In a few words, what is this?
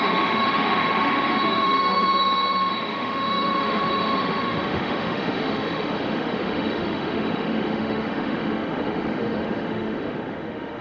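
aircraft engine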